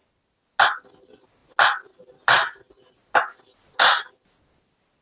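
Kitchen knife chopping portobello mushrooms on a plastic cutting board: five sharp chops, less than a second apart, stopping about four seconds in.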